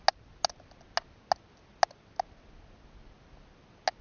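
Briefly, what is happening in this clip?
Stone striking stone by hand: well over a dozen sharp clicks at uneven spacing.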